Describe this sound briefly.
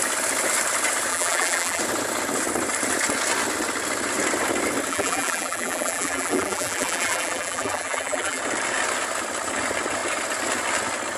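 Portable concrete mixer running steadily, its small engine driving the drum as it turns a batch of cement and gravel.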